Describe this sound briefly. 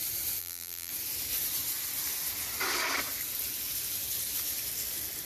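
Water spraying from a garden hose onto a tiled floor.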